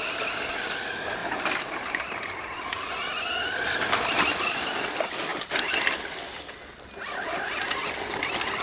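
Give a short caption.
Twin electric motors of a Nikko New Super Dictator 1/8-scale RC buggy whining.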